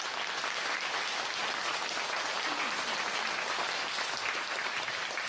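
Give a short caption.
Audience applauding.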